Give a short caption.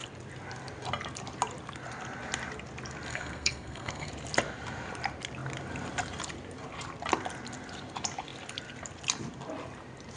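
Raw rohu fish pieces being turned by hand in lemon juice in a glass bowl: faint, irregular wet squishes and drips with small clicks.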